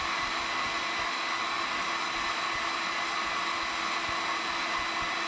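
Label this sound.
heat gun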